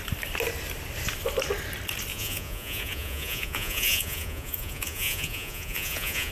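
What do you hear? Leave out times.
Leaves and stems of an amaranth plant rustling as a hand grasps and handles them: faint rustling with scattered small clicks and snaps.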